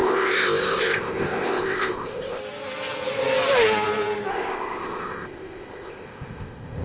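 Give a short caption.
Racing superbikes at high revs on a circuit, the engine note climbing and dropping with gear changes. Several bikes pass close by, each loud pass ending in a sharp drop in pitch.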